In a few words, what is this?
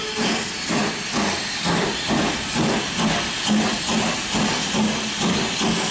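steam locomotive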